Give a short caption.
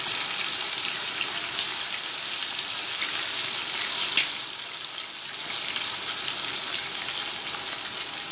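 Chicken pieces deep-frying in hot oil in a frying pan, a continuous sizzle that swells louder in surges early on as more pieces go into the oil.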